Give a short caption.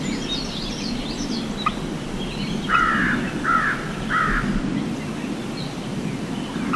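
Outdoor birdsong.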